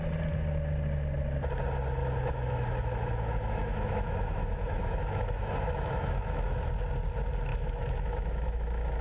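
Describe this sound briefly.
Two-stroke go-kart engine running on track, its pitch rising and falling with the revs.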